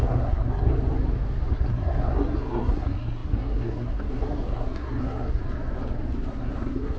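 Outdoor city park ambience: a steady low rumble with a faint murmur of distant voices.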